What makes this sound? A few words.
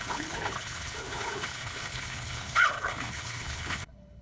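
dog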